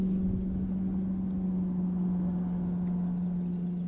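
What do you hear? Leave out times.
A small boat's motor running steadily as the boat moves through the water.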